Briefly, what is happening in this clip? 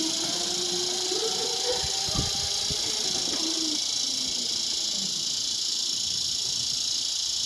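Razor electric scooter's motor whining.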